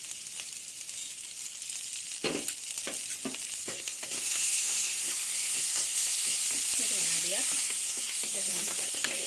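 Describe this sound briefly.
Green chillies, curry leaves and onions sizzling in hot ghee in a clay pot, stirred with a wooden spoon that scrapes and knocks now and then.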